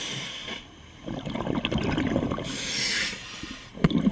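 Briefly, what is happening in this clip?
A scuba diver breathing through an open-circuit regulator underwater.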